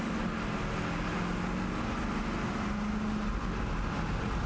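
Chevrolet Silverado diesel pickup's 6.6 L Duramax V8 pulling hard under full throttle, heard inside the cab. It climbs in pitch, then drops about three and a half seconds in, as at an upshift. The engine is stock and sluggish: "a dog".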